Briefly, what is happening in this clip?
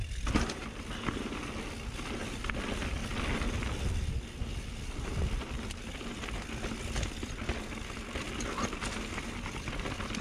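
Mountain bike descending a rough dirt trail: a steady rush of tyre and wind noise on the bike-mounted camera, full of rattling, clicks and knocks from the bike over rocks and roots.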